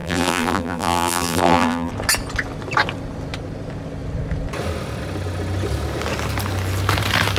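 Car tyre rolling onto rubbery spiky puffer-ball toys, giving a run of crackles and pops as they are squashed flat against the asphalt. After a cut, a car engine hums low while the tyre crushes a pile of small crunchy items, with a short burst of crunching a little before the end.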